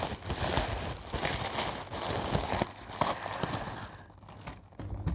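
Packaging crinkling and tearing under the hands as a scented candle is unwrapped, in irregular handling noises that die down about three and a half seconds in.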